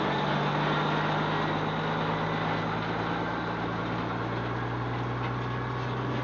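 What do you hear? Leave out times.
Tractor-trailer's diesel engine idling with a steady low hum.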